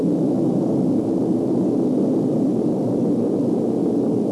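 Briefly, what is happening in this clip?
Rocket liftoff sound: a steady, dense rumble of rocket engines running at launch.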